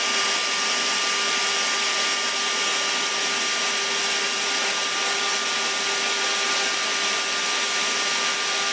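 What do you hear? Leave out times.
A motor running steadily: an even rushing, whirring noise with several faint steady whining tones over it.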